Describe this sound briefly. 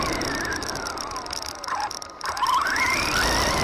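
Onboard sound of an RC car's 3300kv brushless motor and gearing whining.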